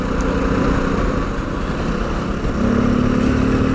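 Motorcycle engine running under way; nearly three seconds in the engine note grows louder and starts to climb slowly as the bike accelerates.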